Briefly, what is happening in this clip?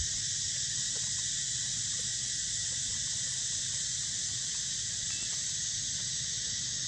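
Steady high-pitched drone of an insect chorus.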